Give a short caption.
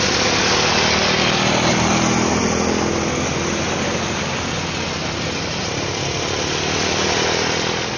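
Small youth quad bike engines running as riders circle a dirt track. The engine note shifts in pitch with throttle, and the sound swells and fades several times as the quads pass close and move away.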